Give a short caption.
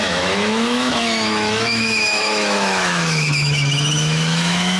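Supercharged Ford Falcon doing a burnout: the engine is held at high revs while the rear tyres spin and squeal.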